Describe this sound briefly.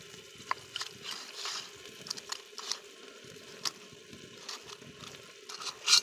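A metal ladle stirring meat and masala in an aluminium cooking pot, with irregular clinks and scrapes against the pot's sides over the low sizzle of the simmering curry.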